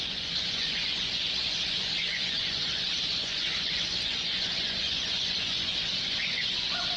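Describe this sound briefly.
Morning chorus of many birds chirping continuously in trees.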